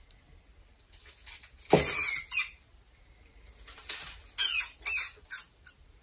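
Rat pup squealing as a ball python seizes and coils around it: a burst of high-pitched squeals about one and a half seconds in, the first with a dull thud under it, then three or four more short squeals near the end.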